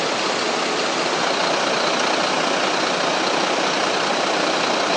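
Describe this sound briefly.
Steady drone of idling fire-engine diesel engines, with voices in the background.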